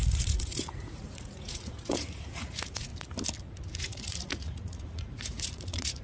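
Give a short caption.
Fishing net being handled and picked through by hand: faint, irregular rustling and crackling of the mesh, with a steady low rumble underneath.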